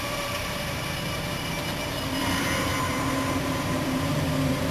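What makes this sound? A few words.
film soundtrack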